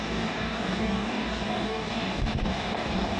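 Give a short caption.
Steady low hum of reef aquarium equipment such as pumps and filtration.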